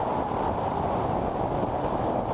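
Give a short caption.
Late Model Stock race car's V8 engine running hard, heard from inside the cockpit over loud road and wind noise.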